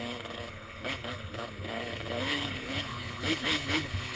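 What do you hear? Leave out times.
KTM SX 105 two-stroke dirt bike engine heard from the rider's helmet, revving hard through the gears: its pitch climbs again and again, drops when the throttle is shut, and rises with sharp throttle blips.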